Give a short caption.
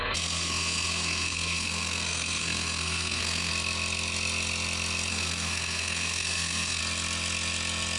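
Small engine of a backpack power sprayer running steadily under load while it blows a pesticide mist, its pitch shifting slightly a few times.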